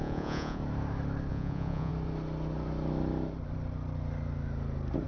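Suzuki SV650 V-twin motorcycle engine running steadily at moderate road speed, heard from the rider's seat with road and wind noise, easing slightly about three and a half seconds in.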